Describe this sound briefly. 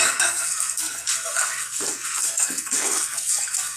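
Metal spoon stirring a stainless steel pot of simmering milk, sugar and pinipig (pounded young rice flakes), with many small clinks and scrapes against the pot over a steady hiss.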